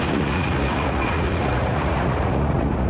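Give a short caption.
Airliner engines, loud as the plane passes.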